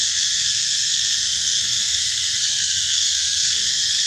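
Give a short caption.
Steady, high-pitched chorus of insects droning without a break.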